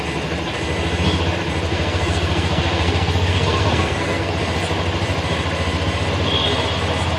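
An engine idling out of sight, a steady low rumble with a fast even pulse, slightly louder in the first half; a single sharp click near the end.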